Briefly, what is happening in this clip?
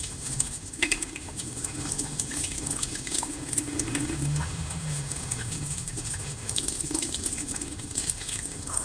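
Tap water running in a thin stream and splashing onto hands and a plate in a stainless-steel sink as raw shrimp are rinsed.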